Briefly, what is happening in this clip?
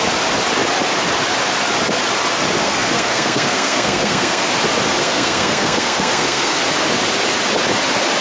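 Steady rush of moving water from a river rapids ride's flowing channel and waterfall.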